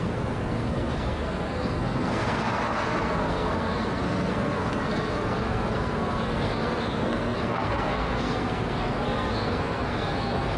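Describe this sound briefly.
Steady outdoor background.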